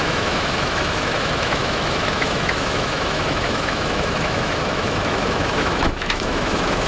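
A vehicle's engine idling steadily, with one sharp knock about six seconds in.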